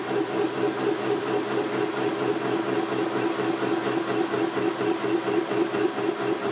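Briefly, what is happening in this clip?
Large milling machine skimming a cylinder head with its wide cutting head.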